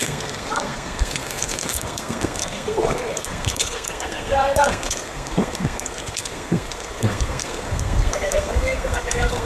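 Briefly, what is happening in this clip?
Distant, indistinct voices over the steady rush of a shallow river, with scattered sharp clicks and clinks.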